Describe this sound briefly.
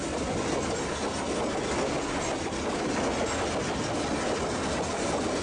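Empty coal hopper wagons of a long freight train rolling past, wheels rumbling and clattering on the rails with a thin high-pitched wheel squeal.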